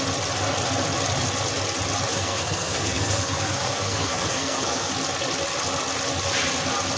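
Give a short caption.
Chicken curry simmering in a kadhai on a gas stove.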